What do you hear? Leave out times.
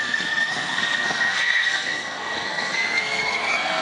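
Gulfstream G-IV's Rolls-Royce Tay turbofans running as the jet rolls along the runway.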